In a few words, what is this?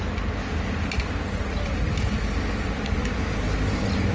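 vehicle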